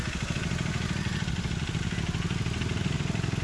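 Stunt motorcycle's engine running steadily at fairly low revs, with a fast, even firing pulse and no sharp revving.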